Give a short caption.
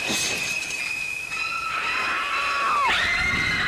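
Shower water spraying, an even hiss like rain.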